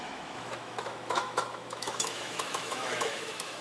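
Electric stand mixer kneading dough with a dough hook: a steady low motor hum starting about half a second in, with a few light clicks and taps.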